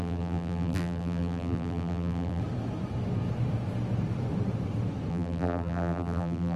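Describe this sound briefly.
Steady running rumble heard inside a moving ЭП2Д electric commuter train car.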